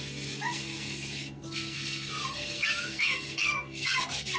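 A Pomeranian whimpering and then giving four short, sharp yips in the second half. Underneath, a cloth scrubs the metal of an antique brass-and-copper scale pan.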